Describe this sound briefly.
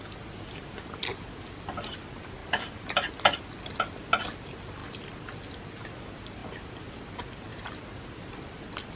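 Chopsticks clicking and scraping against a metal baking sheet while the last bits of noodles are picked up, with soft chewing in between. The clicks are scattered.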